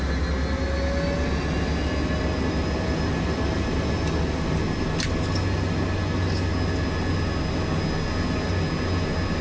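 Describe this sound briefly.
Cessna 208B Caravan's PT6A turboprop engine and propeller running, with a deep steady drone under a turbine whine.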